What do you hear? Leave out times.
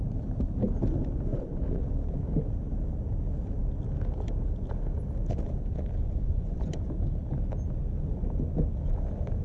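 Super 73 electric bike being ridden over rough ground: a steady low rumble with scattered clicks and knocks.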